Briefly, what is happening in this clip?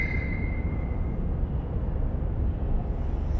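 Underground metro platform ambience: a steady low rumble.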